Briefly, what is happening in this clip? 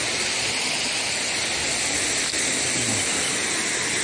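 Steady rushing of a small waterfall spilling over a rock ledge into a river pool, heard from the slope above.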